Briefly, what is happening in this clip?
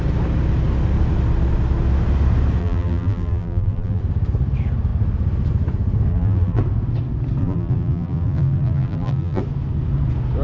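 Street traffic noise: nearby vehicle engines running with a steady low rumble.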